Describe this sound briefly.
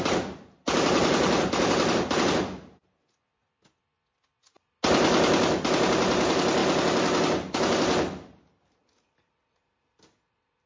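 POF CW39 rifle firing full-auto bursts of rapid shots.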